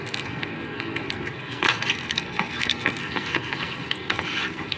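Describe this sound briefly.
Raw moonfish being rubbed with salt and turned over by hand in a plastic tub.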